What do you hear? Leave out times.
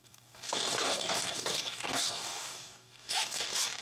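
Handling noise from the mini-split's metal line-set fittings: a few sharp metallic clicks and clinks.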